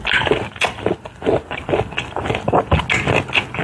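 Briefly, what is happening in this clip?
A person biting into and chewing mango slices: many small crunches and mouth clicks at an uneven pace.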